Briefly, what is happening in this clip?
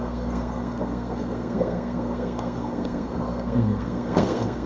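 Scattered small clicks and taps of hands handling a V59 LCD controller board.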